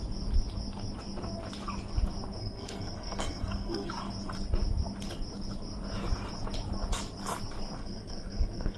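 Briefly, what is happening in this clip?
Eating sounds: fingers mixing rice and curry on metal plates, with chewing and lip smacks as short irregular clicks. A steady high-pitched tone runs underneath.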